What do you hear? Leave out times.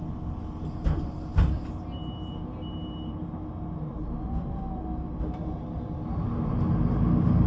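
A Solaris Urbino 18 III articulated bus's upright DAF diesel engine.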